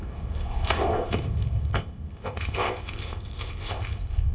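Handling sounds from a switched-off electric hand planer as it is turned over in the hands and set down on a table: a few short scrapes and rustles, over a steady low hum.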